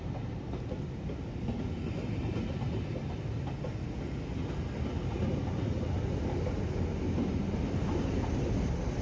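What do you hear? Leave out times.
Locomotive-hauled passenger coaches rolling past close by, their wheels clattering over the rail joints in a continuous roar.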